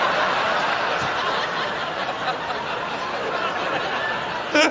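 Audience laughing at a stand-up punchline, a dense crowd laugh that is loudest at first and slowly dies away over about five seconds.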